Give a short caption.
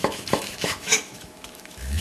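Light rapid clicks of stirring in a stainless steel pan as cooked fusilli goes into roasted vegetables.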